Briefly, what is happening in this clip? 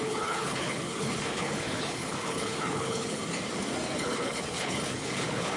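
Newly installed WK-4 chain manure scraper running: its steel link chain and scraper flights drag and clank steadily along the barn gutter, a continuous rattling clatter with a faint steady hum underneath.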